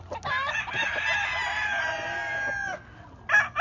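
Leiper Hatch gamecock crowing: after a few short clucks, one long crow held for about two and a half seconds, and a second crow begins near the end.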